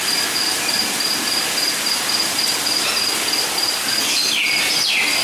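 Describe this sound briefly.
Rainforest insect chorus: a steady, rapidly pulsing high-pitched trill like crickets, with a lower insect drone that fades in and out over a soft hiss.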